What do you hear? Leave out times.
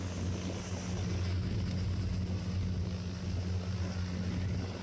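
A fishing boat's engine running steadily at speed, with a constant low hum, under a rush of wind and water noise.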